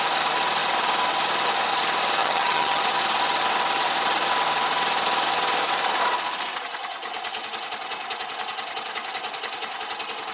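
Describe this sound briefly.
Tractor engine running steadily.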